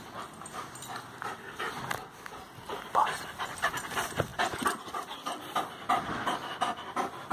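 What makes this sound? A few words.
dog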